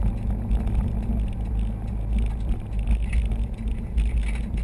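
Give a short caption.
Cabin noise inside a moving 2011 Subaru STI with the windows closed and the A/C running: a steady low drone of the turbocharged flat-four engine and tyres on the road.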